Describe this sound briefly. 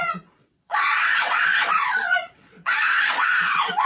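Small dog screaming in fear while held for a vet exam.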